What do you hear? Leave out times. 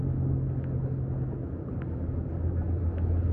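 Street ambience: a steady low hum of vehicle traffic, with a few faint light ticks over it.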